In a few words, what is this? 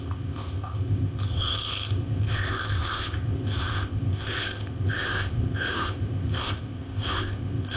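tap water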